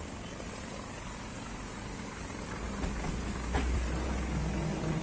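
Low rumble of a motor vehicle's engine over steady background noise. The rumble swells about three seconds in, with a single sharp click near the middle.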